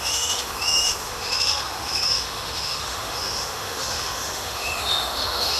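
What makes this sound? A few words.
bird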